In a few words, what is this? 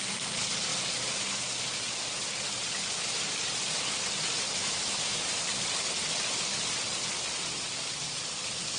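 waterfall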